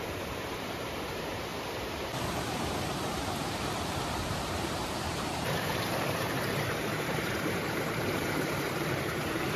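Mountain creek rushing over boulders: a steady, full rush of water that shifts slightly in tone twice and cuts off suddenly near the end.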